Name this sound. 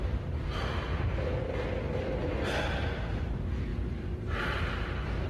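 breathing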